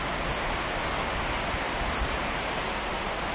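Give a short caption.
Heavy rain falling, a steady dense hiss.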